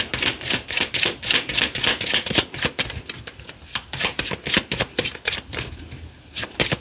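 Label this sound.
playing cards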